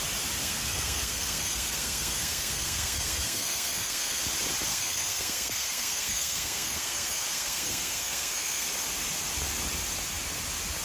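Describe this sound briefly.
Steady rushing noise of a waterfall cascading down a rock face close by.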